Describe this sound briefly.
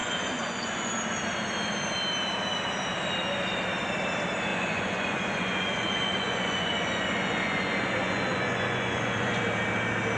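Boeing 737-400's auxiliary power unit running in the tail cone.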